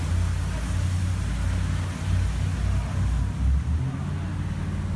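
Jet boat's engine running, heard from inside the cabin as a steady low rumble that swells and dips, with a hiss of rushing water over it.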